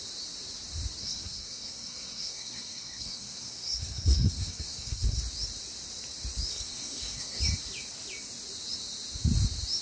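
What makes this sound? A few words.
bird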